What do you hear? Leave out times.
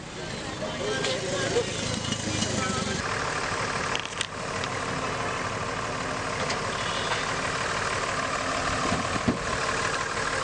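Heavy vehicle engines, a bus and a truck, running and passing close by, with people's voices talking over them throughout.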